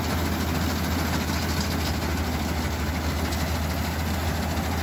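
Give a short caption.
Jasvir self-propelled combine harvester running steadily under load while cutting rice paddy: a heavy diesel engine hum with the even noise of the header and threshing machinery over it.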